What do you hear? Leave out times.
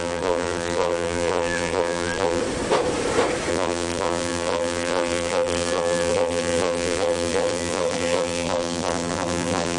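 Miniature-railway steam locomotive passing close by.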